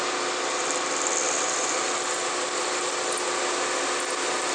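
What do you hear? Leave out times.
Bridgeport milling machine spindle running steadily.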